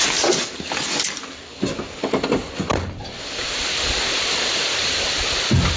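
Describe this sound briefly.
Handling sounds at a pickup truck.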